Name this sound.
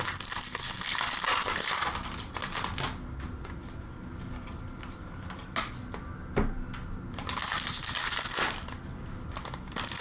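card pack wrapper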